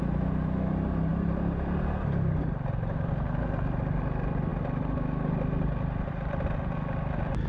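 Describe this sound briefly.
A motorcycle riding along at a steady pace: the engine runs with a steady low hum under the noise of the ride.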